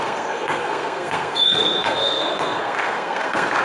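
A referee's whistle blown once, one steady blast of about a second and a half, about halfway through, signalling the serve. Around it come sharp, separate knocks of a volleyball bouncing on the sports hall floor.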